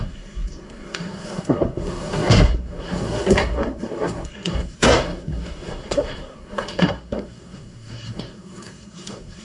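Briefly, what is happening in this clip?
Thick rubber floor mat being unrolled across a van's metal floor: irregular thuds, knocks and scuffs as it flops down and is pressed flat, with knees and shoes knocking on the floor.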